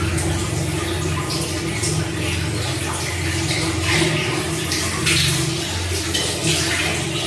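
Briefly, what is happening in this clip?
Tap water running into a bathroom washbasin, with splashing as water is scooped up by hand and splashed onto the face, louder a couple of times.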